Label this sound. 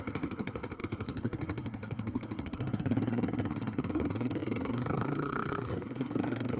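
dirt bike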